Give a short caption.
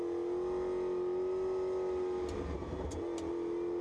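The 1969 Porsche 908 Longtail's 3-litre flat-eight engine, heard loud from the cockpit.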